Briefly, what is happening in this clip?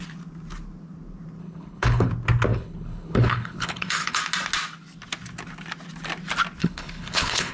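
Hard plastic toy guns being handled: irregular knocks, clicks and clunks as they are picked up, turned over and set down on a tabletop, some of them loud.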